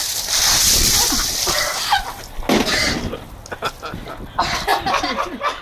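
A bucket of ice water tipped over a person's head, the water splashing down over him and onto the ground, with a sharp knock a little under three seconds in.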